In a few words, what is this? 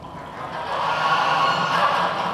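goose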